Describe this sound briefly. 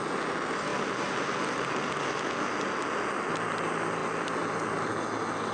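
Handheld gas torch flame blowing with a steady hiss, caramelising the sugar topping of a crème brûlée.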